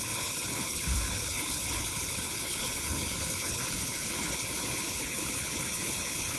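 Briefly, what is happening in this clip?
Brazing torch flame hissing steadily as it preheats a copper refrigerant line joint from below, before the brazing rod is applied.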